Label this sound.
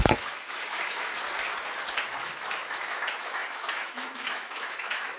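applause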